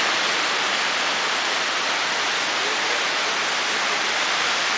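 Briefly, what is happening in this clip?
A steady, even hiss with no distinct calls or knocks.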